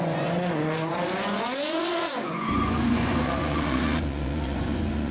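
A performance car's engine revving up and down, with a wavering squeal, for about three seconds. Then, after an abrupt change, a car engine runs at a deep, steady idle.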